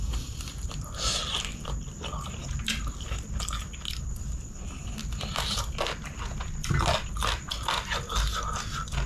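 Close-miked chewing and crunching of chicken curry and rice eaten by hand, with many short sharp mouth clicks, busier in the second half.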